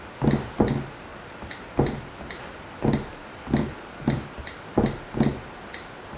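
Typing on an iPad's on-screen keyboard: about ten light key taps and clicks at an uneven pace.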